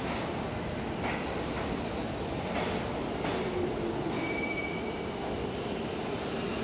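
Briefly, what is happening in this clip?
R46 subway train pulling into an underground station and slowing to a stop.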